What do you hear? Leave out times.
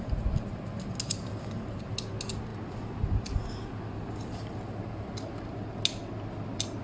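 Scattered small metallic clicks and taps from screwdrivers and wire connectors being handled while wiring a ceiling fan motor, over a steady low hum.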